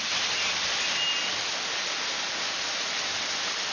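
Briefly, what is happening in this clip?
Food frying in a metal wok over a wood fire.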